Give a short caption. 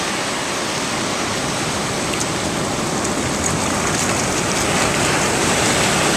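Ocean surf breaking on a sandy beach: a steady rush of waves that swells louder several times as waves come in.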